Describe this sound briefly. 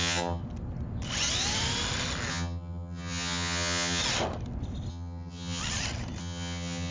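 RC rock crawler with a Castle Mamba X ESC and brushless motor run at full throttle in short bursts.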